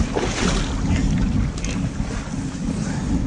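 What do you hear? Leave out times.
Someone wading quickly through a shallow river, water splashing and sloshing with each stride, over a low rumble of wind and handling noise on the microphone.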